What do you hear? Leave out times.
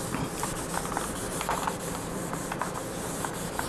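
Felt whiteboard eraser rubbing back and forth across a whiteboard, wiping it clean, with two light knocks.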